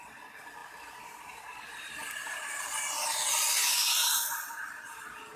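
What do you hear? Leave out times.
Battery-powered toy train's small electric motor whirring and its wheels rattling along plastic track.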